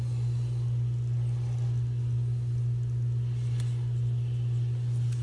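A steady low hum with no other distinct sound: background room tone.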